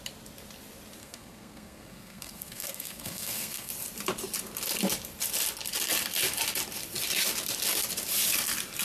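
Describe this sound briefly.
Plastic parcel wrapping crinkling and rustling in long stretches of dense crackle as it is pulled open and off a box by hand.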